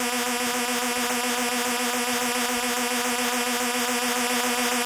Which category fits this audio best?
Sound effects > Objects / House appliances